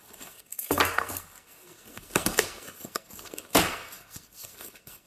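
Cardboard shipping box being opened by hand, its packing tape slit and its flaps pulled open: three separate loud scraping, tearing noises, about a second in, around two and a half seconds in, and near four seconds in.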